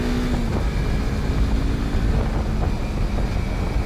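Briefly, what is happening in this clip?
Kawasaki Versys-X 300's parallel-twin engine running steadily on the move under a dense low rumble of wind and road noise.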